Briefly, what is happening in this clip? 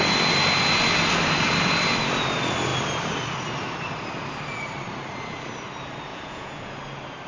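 Beechcraft King Air twin turboprop engines shutting down, heard from outside.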